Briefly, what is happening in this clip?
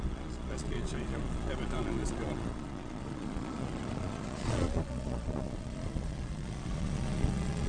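1924 Bullnose Morris Cowley's four-cylinder engine driving the open car along the road.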